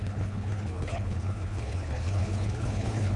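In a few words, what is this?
forklift engine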